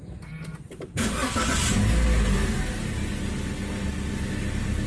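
Daihatsu Terios's 2NR-FE 1.5-litre four-cylinder engine starting by push button, heard from inside the cabin. About a second in it cranks and catches with a brief rise in revs, then settles into a steady idle that runs normally.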